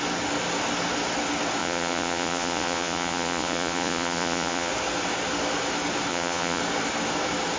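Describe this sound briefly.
Steady whooshing hum of a running fan-type machine, with a faint low drone under it, unchanging throughout.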